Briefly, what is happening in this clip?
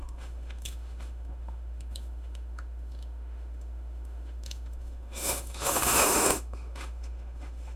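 Close-miked eating of cold yeolmu naengmyeon.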